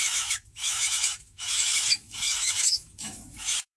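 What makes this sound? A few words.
cockatiel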